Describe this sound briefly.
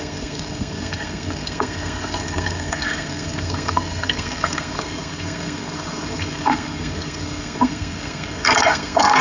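Tonic water poured slowly down a bar spoon into a glass over a large ice cube: a faint trickle with scattered drips.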